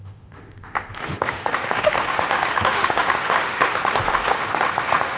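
Audience applauding. It starts about a second in and quickly builds to a steady, dense clapping.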